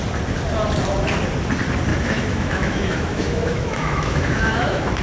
Zürich, St. Peterhofstatt, Schweiz - Kleiner Stadtplatz
Spielende Kinder, Handwerker, Linienflugzeug, Passanten, Kinderwagen über Pflastersteine, Glockenschlag 17:00 Uhr von Kirche St Peter und Fraumünster, kl. Flugzeug, Rollkoffer über Pflastersteine.
Zürich, Switzerland, 6 September